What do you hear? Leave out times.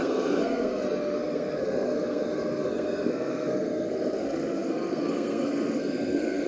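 Traxxas TRX-4 Land Rover Defender RC crawler's electric motor and geared drivetrain whining steadily as it crawls.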